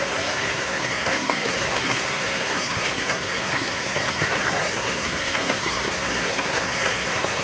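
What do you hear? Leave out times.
Small rocky creek running: water flowing and trickling over stones in a steady, even rush, a little louder for the first moment.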